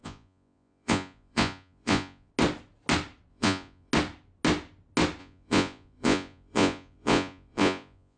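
Hammer striking a wooden block held against the end of a wooden rail. One light tap, then fourteen even blows about two a second, each with a short ring.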